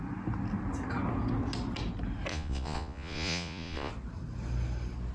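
A few light knocks and clicks, several about one and a half to two and a half seconds in and one more near the end, over a low steady rumble.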